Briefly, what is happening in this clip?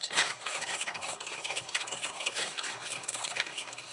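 Early-1900s W.F. & John Barnes No. 5 velocipede lathe driven by its foot pedals: the pedal cranks, chain and flywheel running with a fast, dense mechanical rattle.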